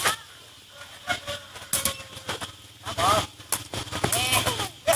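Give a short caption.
Sepak takraw rally: the sharp knocks of the ball being kicked and headed back and forth, with players' short shouts between the kicks.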